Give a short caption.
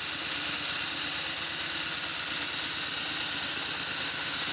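A generator engine running steadily, powering a small electric chaff cutter whose motor and blades whir at speed.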